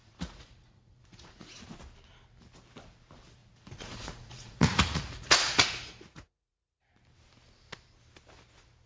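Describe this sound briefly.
Thuds and scuffling of bodies and feet on a training mat as a grappling technique is demonstrated.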